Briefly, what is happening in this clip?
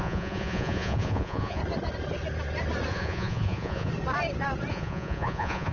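Small engine of a kuliglig, a motorised pedicab-style cart, running steadily while being ridden in traffic, its low drone heard from on board.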